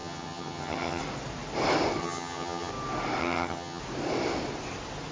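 Soft breathing close to the microphone, with a faint breath about every second.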